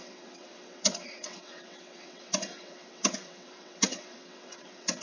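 Computer keyboard keys pressed one at a time, single sharp clicks spaced about half a second to a second apart.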